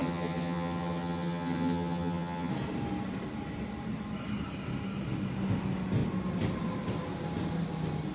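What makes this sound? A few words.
electric train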